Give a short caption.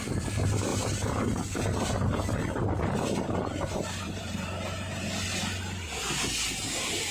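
Tow speedboat engine running steadily, under wind and rushing water spray.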